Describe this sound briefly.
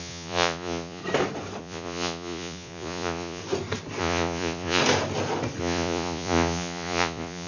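Perforated cardboard filter panels being handled and pushed into a sheet-metal spray-booth frame.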